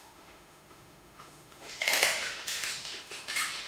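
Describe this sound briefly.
A young monkey crunching cracker-coated peanuts.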